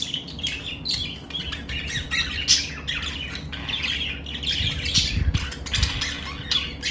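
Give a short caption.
A pair of budgerigars chattering and warbling nonstop: quick squawks, chirps and sharp clicks.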